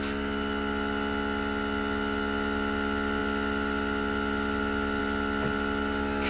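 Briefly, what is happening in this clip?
Xiaomi 70mai portable 12-volt car air compressor running steadily, its pump motor humming as it inflates a collapsible space-saver spare tyre.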